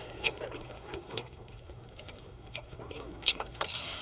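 Electrical wires being pulled out through a plastic conduit adapter on a pool booster pump motor: faint scraping and rustling with a few small sharp clicks, two of them close together near the end.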